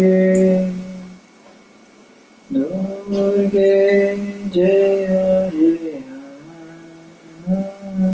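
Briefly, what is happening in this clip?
A man chanting a mantra solo in long held notes, in three phrases separated by short breaths.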